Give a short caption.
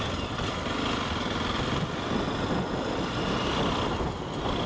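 Motorcycle riding along, its engine running steadily under a heavy, even rush of wind on the microphone.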